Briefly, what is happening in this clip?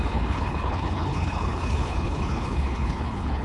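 Steady road-traffic noise at a busy city intersection: a continuous low rumble of passing cars, vans and trucks.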